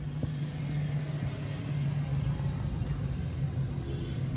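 Steady low drone of a rickshaw's motor with road rumble, heard from the passenger seat as it rides along.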